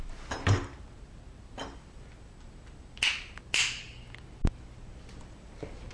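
Footsteps and knocks on wooden stairs: a handful of separate knocks and taps spaced irregularly, about a second apart. The heaviest comes at the very start, with two sharper clicking steps around the middle and a short click a second later.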